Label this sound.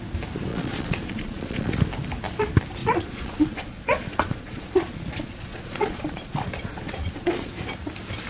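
puppy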